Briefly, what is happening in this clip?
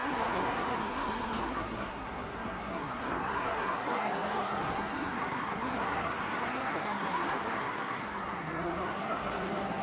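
Road traffic noise: a steady wash of tyre and engine noise from passing vehicles, slowly rising and falling, with no siren.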